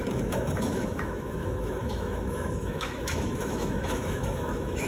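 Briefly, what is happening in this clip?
Skateboard wheels rolling over concrete and plywood ramps in a steady rumble, with several sharp clacks of the board popping and landing.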